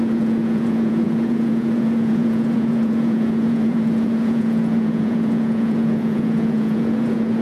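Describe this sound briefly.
Interior sound of a Wright Renown bus on a Volvo B10BLE chassis under way. Its rear-mounted horizontal six-cylinder diesel drones steadily over road noise, with a strong hum that sinks slightly in pitch as the bus holds its speed.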